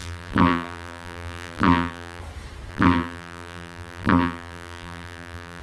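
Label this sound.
bouncing ball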